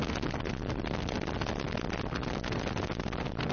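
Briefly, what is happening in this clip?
Magni M16 gyroplane in flight: steady engine and propeller noise mixed with heavy wind rush on the open-cockpit microphone.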